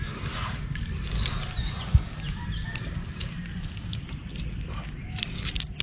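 Gloved hands fiddling with a fishing hook and line in a caught fish's mouth, making scattered small clicks and rustles over a steady low wind rumble on the microphone.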